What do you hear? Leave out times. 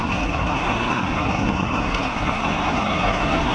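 Street stock race car's engine at racing speed, heard from inside the car: loud and continuous, its pitch rising and falling with the throttle as it laps.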